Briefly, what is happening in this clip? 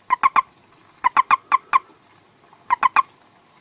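Asian common toad (Duttaphrynus melanostictus) croaking while held in the hand.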